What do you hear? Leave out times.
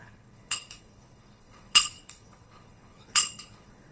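Metal spoon clinking and scraping against amber glass serving bowls and a plate while beef curry is spooned out.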